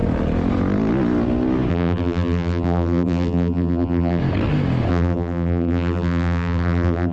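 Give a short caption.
Motocross dirt bike engine heard from on board while riding the track, its pitch climbing and dropping over and over as the throttle is opened and shut through the corners and jumps, with wind rushing over the microphone.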